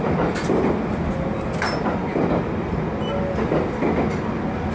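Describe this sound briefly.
HB-E300 series hybrid diesel-electric railcar running at speed, heard from inside the passenger cabin.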